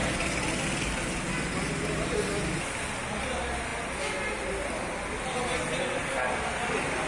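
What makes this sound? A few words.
traffic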